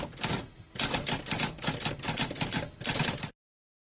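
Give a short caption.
Typewriter keys clacking in a rapid run of keystrokes.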